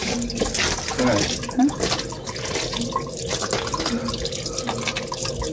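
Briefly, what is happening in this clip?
Water running down a plastic downpipe and out onto ice packed in a drain gully, run through to melt the ice.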